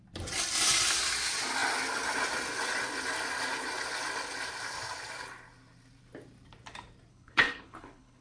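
Commercial wall-hung toilet flushed by its chrome flushometer valve: a loud rush of water for about five seconds that stops fairly abruptly. A couple of seconds later comes a single sharp knock.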